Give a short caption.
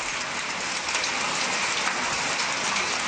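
Heavy rain mixed with hail pelting down as a dense, steady hiss.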